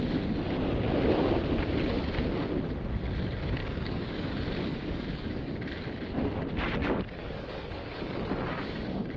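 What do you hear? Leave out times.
Wind buffeting a helmet-mounted camera's microphone, with the hiss and scrape of skis on firm groomed snow, during a fast downhill ski run.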